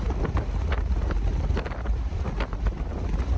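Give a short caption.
Wind buffeting the microphone: a loud, unsteady, fluttering rumble.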